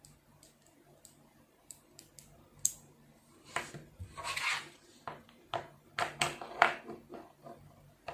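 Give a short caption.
Small 5 mm neodymium magnetic balls clicking and snapping together as they are handled, in irregular runs of sharp clicks.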